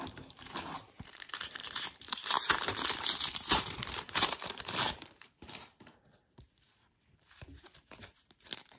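A foil trading-card pack being torn open and crinkled by hand for about five seconds, then fainter rustling and clicks as the stack of cards is pulled out and handled.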